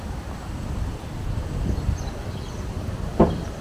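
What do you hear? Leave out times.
Outdoor street ambience: an uneven low rumble of wind on the microphone and distant traffic.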